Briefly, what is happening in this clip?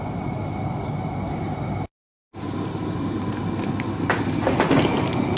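Propane camp-stove burner lit and running with a steady hiss.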